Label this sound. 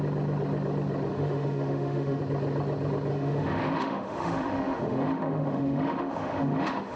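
car engine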